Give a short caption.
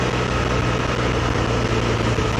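BMW R1200RT's boxer-twin engine running under way.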